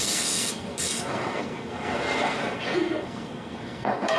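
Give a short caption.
Aerosol cooking spray hissing in four bursts.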